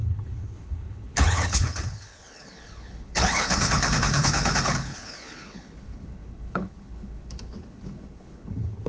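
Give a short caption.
Starter cranking the Jeep Wrangler TJ's 4.0-litre inline-six in several short spells for a compression test, the engine turning over without firing. Loud hissing bursts come between the spells of cranking.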